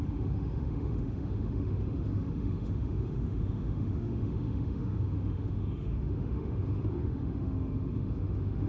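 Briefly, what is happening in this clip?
Steady cabin rumble of engine and airflow heard from a window seat over the wing of a Boeing 737 MAX 8 on final approach, its CFM LEAP-1B engine at approach power.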